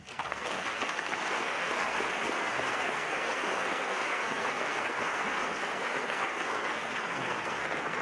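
Audience applauding, a dense steady clapping that starts about half a second in.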